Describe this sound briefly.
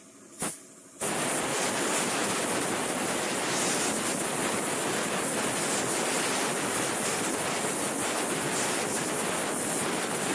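A pressurised jet hissing in two long bursts.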